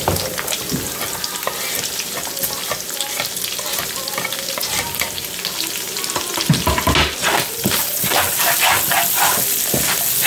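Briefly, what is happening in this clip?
Browned ground pork and diced white onion sizzling in a nonstick pan, with a slotted spatula stirring and scraping through the mixture in frequent short strokes against the pan.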